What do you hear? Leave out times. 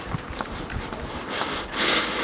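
Footsteps on an asphalt path at a steady walking pace, picked up by a handheld camera, with a few swells of hiss.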